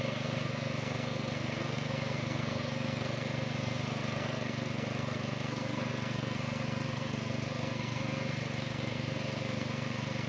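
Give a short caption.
A small engine running steadily at an even speed: a continuous low drone that does not change.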